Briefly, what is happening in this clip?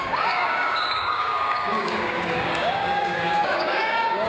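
Basketball game in a gym: many spectators' voices and shouts echoing in the large hall, with a basketball bouncing on the hardwood court.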